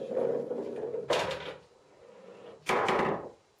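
A 2-inch UK pool ball rolls along a pool table's ball-return runner with a rumble for about a second. Then come two sharp knocks about a second and a half apart, the second the louder, as the ball drops into the ball-return compartment.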